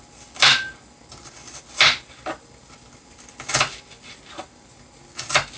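Knife chopping a pepper on a cutting board: four sharp knocks spaced a second and a half or more apart, with a few lighter taps between.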